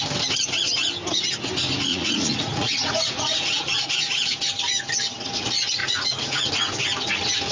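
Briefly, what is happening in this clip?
Many caged birds, budgerigars and other small cage birds among them, chirping and chattering together in a constant high-pitched din.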